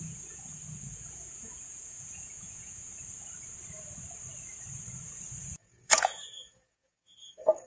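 A steady high-pitched hiss, like insects droning in the grass, cuts off suddenly about five and a half seconds in. A sharp click follows, then two light knocks near the end as the aluminium pot is tipped to pour the green jelly liquid into a bamboo cup.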